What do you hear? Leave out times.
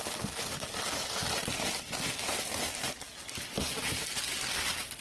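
Plastic shrink wrap being torn and crinkled off a sealed trading-card hobby box.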